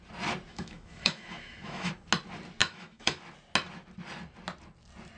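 Cutlery knocking and scraping against a plate while mashing and stirring a cottage cheese filling, with sharp knocks about twice a second and softer stirring between them.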